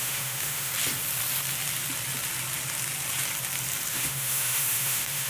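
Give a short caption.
Stir-fry of vegetables, scrambled egg and shredded chicken sizzling steadily in a skillet as a spatula stirs it, with a few light scrapes and taps of the spatula against the pan.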